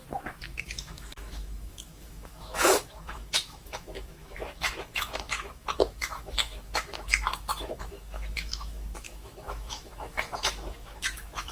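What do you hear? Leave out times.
A person chewing and biting food close to a clip-on microphone, with many irregular short clicks and crunches of the mouth and food.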